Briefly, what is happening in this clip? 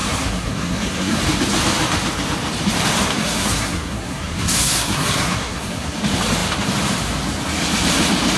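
Freight train of autorack cars rolling past at steady speed.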